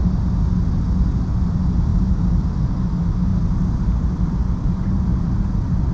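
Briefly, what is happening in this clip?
Steady distant city traffic rumble from the roads and bridges across the river.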